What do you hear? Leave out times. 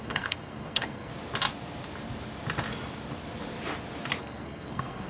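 Small Phillips screwdriver driving screws back into a laptop's plastic base panel: faint, irregular light clicks and ticks.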